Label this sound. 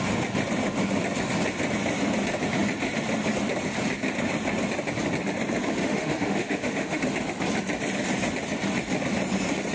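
train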